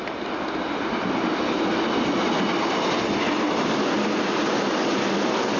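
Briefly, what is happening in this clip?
Korail Class 311000 electric multiple unit running through the station at speed without stopping.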